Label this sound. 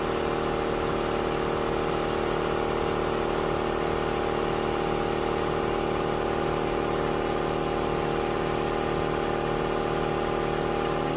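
air compressor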